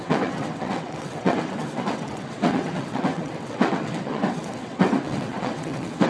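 Wheels of a JR 213-series electric train clacking over rail joints over a steady running rumble, heard from inside the car. The clacks come about once a second and space out slightly as the train slows into a station.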